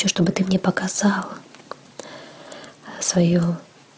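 Speech only: a voice speaking in a short phrase, a pause, then a second short phrase.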